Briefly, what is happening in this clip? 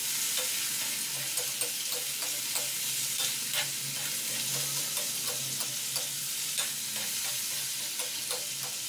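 Potato pieces sizzling in oil in a kadhai, stirred with a metal spatula that scrapes and clicks against the pan.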